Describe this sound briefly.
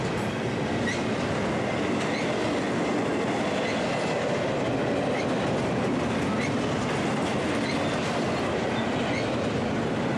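Double-stack intermodal container well cars rolling past close by: a loud, steady rumble of steel wheels on the rails, with short high wheel squeals now and then.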